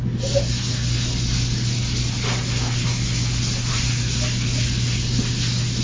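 Chalkboard eraser rubbing back and forth across a blackboard in quick strokes, a dry, scratchy hiss that starts about half a second in.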